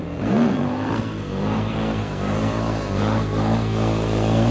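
Suzuki DRZ-400SM's single-cylinder four-stroke engine revving as the bike is ridden off. The revs sweep up sharply about half a second in, then rise and fall over and over through the gears, over a steady low engine hum.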